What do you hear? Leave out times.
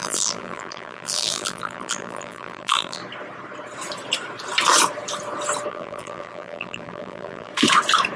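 Wet chewing and lip smacking of someone eating king crab meat, with irregular short sharp clicks and squelches.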